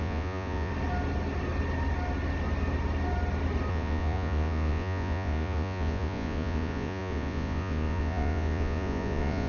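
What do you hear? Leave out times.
Yard tractor (hustler truck) engine running steadily while driving, heard from inside the cab as a loud, constant low drone.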